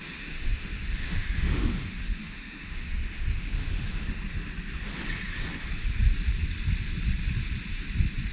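Wind buffeting the microphone in an uneven low rumble, with a steady higher hiss over it that swells briefly twice.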